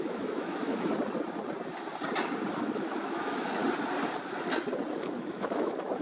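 Caterpillar 320-series hydraulic excavators working, a steady diesel and hydraulic drone as the bucket digs and dumps soil, with two sharp knocks about two and four seconds in.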